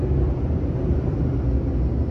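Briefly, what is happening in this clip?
Steady running noise of a Seoul Subway Line 3 electric train, heard from inside the passenger car as it travels at speed on an above-ground section: a continuous low rumble of wheels on rail.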